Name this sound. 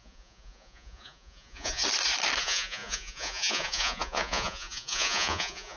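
book pages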